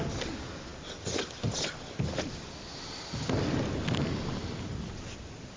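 A karateka's bare feet stamping and landing on a raised competition platform during a Shotokan kata: a string of sharp knocks and low thuds, a few in the first half and a longer rumbling run of them around the middle.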